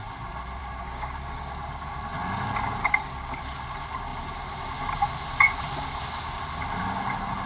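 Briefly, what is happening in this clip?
Off-road vehicle driving slowly over rough, rutted ground, heard from inside its cab.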